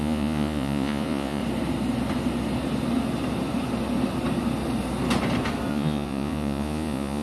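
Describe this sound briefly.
JCB 3DX backhoe loader's diesel engine running steadily under load as the backhoe arm digs and moves soil, with a few short sharp knocks at scattered moments.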